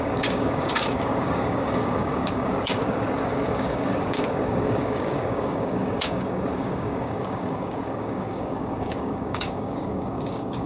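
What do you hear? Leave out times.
Sharp separate clicks of kitchen scissors and pieces knocking on a wooden plate as bungeoppang (fish-shaped pastries) are cut up and handled.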